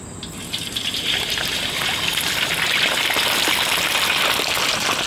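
A whole snakehead fish sizzling as it deep-fries in hot oil in a wok. The hiss builds over the first few seconds as the fish goes in, with small crackling pops through it.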